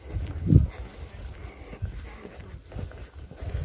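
Footsteps on a dirt footpath, with an irregular low rumble on the microphone that swells sharply a little before a second in.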